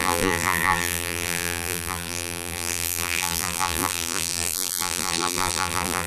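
Chickens clucking, fairly faint, in short runs of quick repeated notes, with a few light clicks and one brief louder rustle about four and a half seconds in.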